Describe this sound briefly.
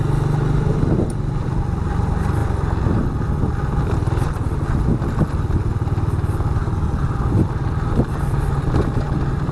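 Motorcycle engine running steadily under way.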